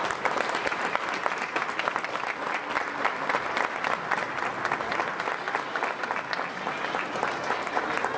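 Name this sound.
applause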